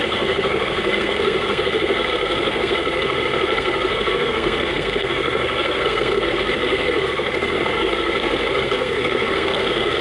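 Powerboat engine running steadily at low revs, an even drone with no change in pitch.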